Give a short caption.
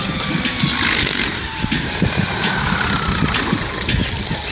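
Mikado Logo 600 SX electric RC helicopter heard faintly as it comes down to land.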